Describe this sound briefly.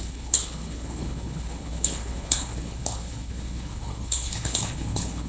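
Scattered, irregularly spaced clicks of a computer mouse, about a dozen, over a faint steady low hum.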